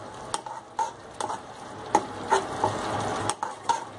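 Steel spoon stirring a thick tomato-onion masala frying in oil in a kadai. It clicks against the pan about twice a second over a soft sizzle; the masala is fried to the point of releasing its oil.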